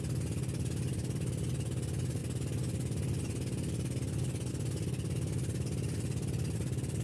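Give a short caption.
Outrigger boat's engine running at a steady speed, loud and unchanging throughout.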